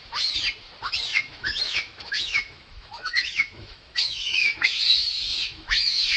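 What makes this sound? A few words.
monkey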